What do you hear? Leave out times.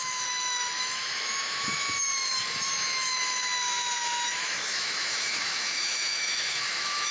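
Compact trim router running steadily as it cuts wood, with a high whine and a slightly wavering tone.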